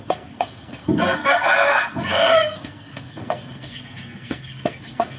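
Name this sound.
mortar and pestle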